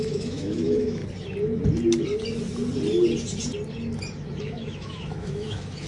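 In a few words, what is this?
pigeon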